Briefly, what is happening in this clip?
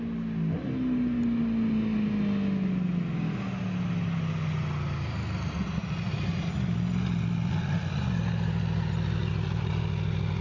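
Motorcycle engine running under load. It fades in.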